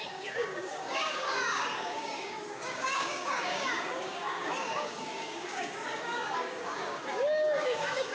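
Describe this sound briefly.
A crowd of overlapping children's voices and chatter, with adults talking under them.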